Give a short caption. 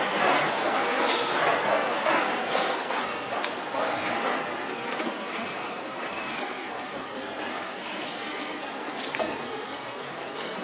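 Steady high-pitched drone of insects.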